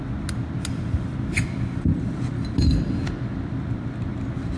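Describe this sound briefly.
Small metal clicks and clinks as the relief valve of a Watts 957 backflow preventer is reassembled by hand.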